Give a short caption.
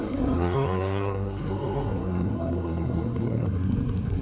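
Motorcycle engine pulling away and riding, its pitch rising and falling over and over with the throttle and gear changes.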